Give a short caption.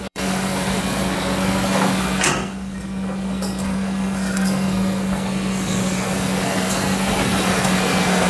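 Kobelco SK200 hydraulic excavator's diesel engine running with a steady drone while it digs, with a couple of sharp knocks from the working machine.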